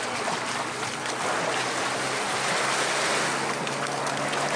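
Distant aerobatic propeller plane's engine droning as it dives, its pitch stepping up twice, over a steady rushing noise that swells about halfway through.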